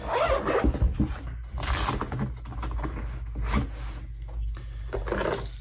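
Zipper of a soft zippered tool case being pulled open in a few short strokes, then tools shifting inside as a hand rummages through the case.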